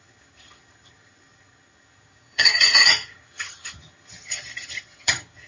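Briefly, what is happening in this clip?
Kitchen handling noises.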